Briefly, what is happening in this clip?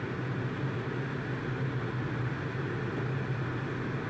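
Steady hum and hiss of a pot of fish soup boiling on the stove.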